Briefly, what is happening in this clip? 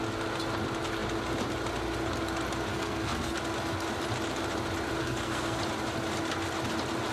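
NATURA 200 trailed sugar beet cleaner running: a steady mechanical drone from its cleaning rollers and conveyors with beets rattling through.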